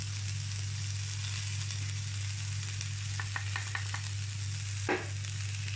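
Long beans and crushed coconut mixture sizzling in a non-stick pan as a spatula stirs them, over a steady low hum. A few light scrapes come around three and a half seconds in, and a sharp knock of the spatula on the pan about five seconds in.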